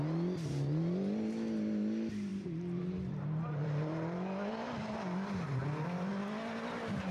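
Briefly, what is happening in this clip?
Rally car engines revving hard on a loose gravel stage, the pitch climbing and dropping again and again as the drivers lift off and change gear, over a hiss of tyres and flung gravel.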